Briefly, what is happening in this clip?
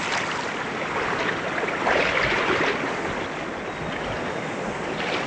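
Shallow, rocky stream riffle rushing and burbling.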